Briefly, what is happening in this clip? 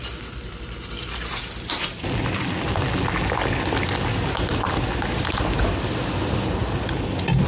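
Wooden chopsticks mixing rice with crumbled roasted seaweed in a glass bowl: crinkling, with sharp clicks of the chopsticks against the glass. In the later part, a pan of instant noodles bubbles in spicy sauce.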